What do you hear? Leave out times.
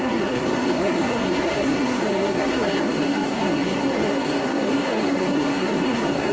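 Homemade tube-type propane burner running at full gas, a loud steady roar of burning gas. It is a first test firing, not yet tuned: the cone and the orifice position still need tweaking.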